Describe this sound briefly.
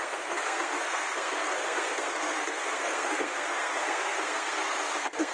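Steady hiss of heavy rain pouring down.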